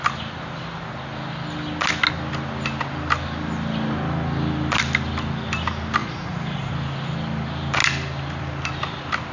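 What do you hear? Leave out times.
Daisy Model 25 pump-action, spring-piston BB gun fired repeatedly.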